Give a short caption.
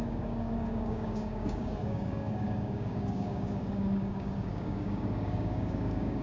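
Mercedes-Benz O530 Citaro city bus driving, heard from inside the passenger cabin: the engine runs steadily.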